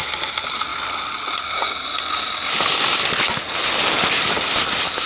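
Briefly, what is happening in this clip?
Footsteps crunching on thin snow over dry leaf litter.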